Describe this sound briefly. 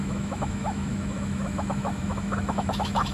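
White-breasted waterhen calls.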